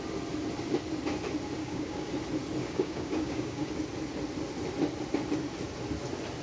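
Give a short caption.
Inside a Fujikyu Railway electric train running along the line: the steady rumble of wheels on rail, with a few sharp clacks over the track.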